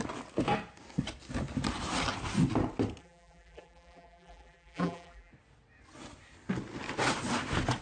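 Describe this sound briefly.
Packaging being handled: plastic wrapping crinkling and cardboard box flaps rustling in irregular bursts.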